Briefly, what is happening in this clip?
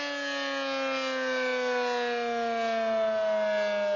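ACA P-10 single-tone siren sounding a steady alert tone.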